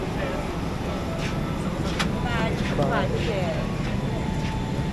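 Boeing 777-300ER cabin background: a steady low rumble, with passengers' voices chattering and a sharp click about two seconds in.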